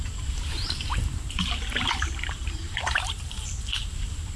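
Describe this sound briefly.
A wooden hand paddle dipping and pulling through still canal water beside a small wooden boat, giving irregular small splashes, trickles and drips.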